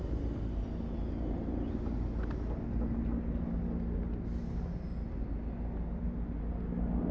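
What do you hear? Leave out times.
Outdoor ambience.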